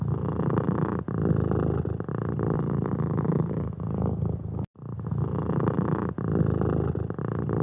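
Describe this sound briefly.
Domestic cats purring close to the microphone: a steady, pulsing purr.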